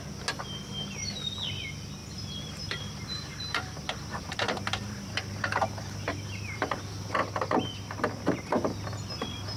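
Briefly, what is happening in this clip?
Birds chirping now and then over a steady high hiss.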